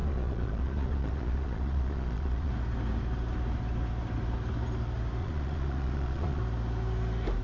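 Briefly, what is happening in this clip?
Engine of a piece of excavation machinery running steadily.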